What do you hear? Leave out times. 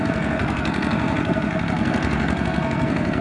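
Single-cylinder diesel engine of a two-wheel walking tractor running steadily under load as it drags a loaded trailer through deep mud.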